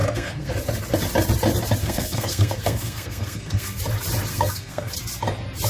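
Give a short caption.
Raw makchang being rubbed and kneaded by hand with flour and coarse salt in a bowl at a stainless steel sink, to clean it: irregular rubbing and knocks of the bowl against the sink over a steady low hum.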